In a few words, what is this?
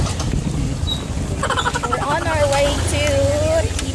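motorcycle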